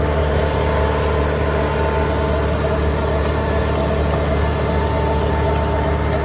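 Farm tractor engine running at a steady speed, its pitch and loudness unchanging.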